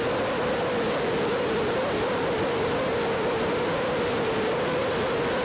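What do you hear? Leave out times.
Steady wind and road roar over a motorcycle-mounted camera at cruising speed. Beneath it, a BMW F800GS's parallel-twin engine hums at a constant, slightly wavering note.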